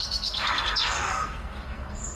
Morning chorus #2 Gmina Skoki, Poland - Morning chorus #2 Skoki, Poland
morning chorus with distant highway sounds
28 March 2012, 06:12